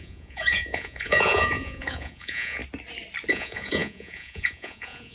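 Metal spoon and fork clinking against a ceramic soup bowl: a few separate, briefly ringing clinks, the loudest about a second in.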